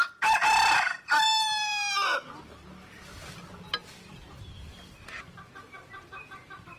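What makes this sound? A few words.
rooster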